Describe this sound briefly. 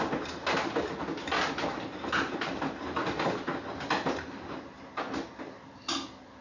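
Beko WTK104121W washing machine drum tumbling the wash load, an uneven run of swishes and thumps.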